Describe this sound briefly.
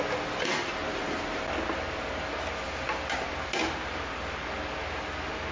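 Sharp plastic clicks from handling a white plastic wall-mounted storage box and its flip-down lid.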